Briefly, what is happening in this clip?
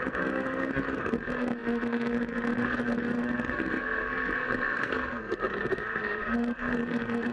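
Onboard sound of a Peugeot 208 R2 rally car's 1.6-litre four-cylinder engine at full effort on a gravel stage, its note rising and dropping again and again through gear changes, with a scatter of small knocks and rattles from the loose surface.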